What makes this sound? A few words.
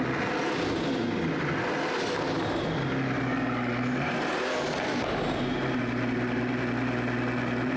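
car engine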